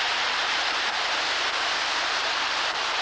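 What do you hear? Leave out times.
Steady rushing of seawater and shingle slurry, pumped ashore from a dredger, pouring out across the beach.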